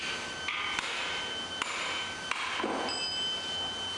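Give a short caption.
Irregular hammer knocks and clinks of metal tools on metal, some ringing briefly, over a steady high-pitched whine.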